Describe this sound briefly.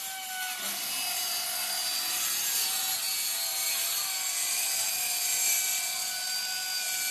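Handheld electric circular saw running and cutting through pine boards, a steady motor whine with the rasp of the blade in the wood.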